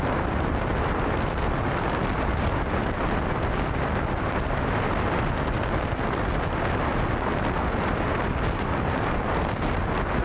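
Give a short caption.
Wind rushing over the onboard camera microphone of a HobbyKing SkyEye FPV plane in flight, with the drone of its electric motor and propeller underneath. The noise is loud and steady throughout.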